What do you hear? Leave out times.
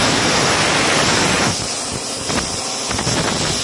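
Compressed-air blow gun with a long bent nozzle hissing in blasts into the rusted-out cab corner, blowing out loose rust and debris.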